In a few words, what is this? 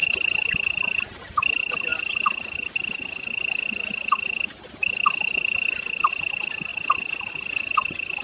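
insect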